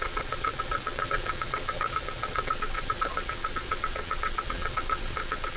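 A 4x4 driving over a rough dirt track: quick, irregular knocking and rattling, many clicks a second, over a low, steady engine hum.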